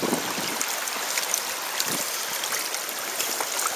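Stream water rushing steadily, with a couple of brief splashes near the start and about two seconds in.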